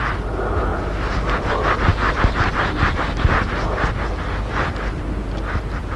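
Fingertips patting and rubbing liquid foundation onto facial skin close to the microphone. It is a faint, soft rubbing in quick repeated strokes, about three or four a second.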